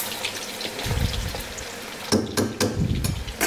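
Paneer cubes deep-frying in hot oil in a wok, a steady sizzle. From about halfway in, several sharp knocks and clatters of utensils or crockery break in.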